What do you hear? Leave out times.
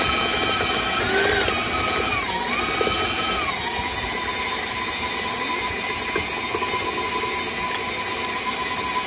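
KitchenAid stand mixer running with its flat beater creaming butter, sugar and eggs, its motor giving a steady whine.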